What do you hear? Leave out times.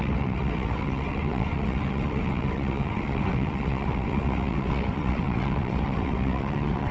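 A combine harvester's diesel engine and threshing machinery running steadily with a constant low drone.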